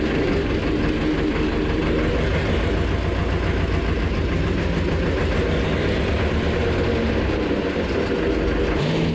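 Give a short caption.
Tractor's diesel engine running, heard from inside the cab as the tractor is driven.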